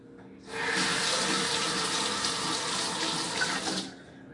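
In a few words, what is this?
faucet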